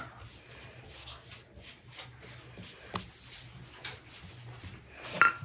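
Pastry brush working over a thin sheet of rolled dough and dipping into a glass bowl, with a few light clinks of brush on glass, the sharpest one with a brief ring near the end. A low steady hum sits underneath.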